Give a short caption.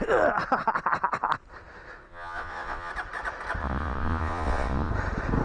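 Single-cylinder engine of a Beta ALP 4.0 dual-sport (Suzuki DR350 engine) lugging and stuttering at low speed.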